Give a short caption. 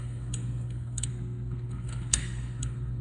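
Hand screwdriver clicking and scraping against the screws and brass terminals of an electric range's terminal block as power-cord wires are tightened down, over a steady low hum.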